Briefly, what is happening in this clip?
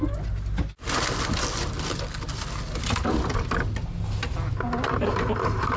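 Hands rustling dry nesting straw and eggs clicking as they are lifted from a plastic nest tub and set into a wicker basket: a string of short knocks and scrapes.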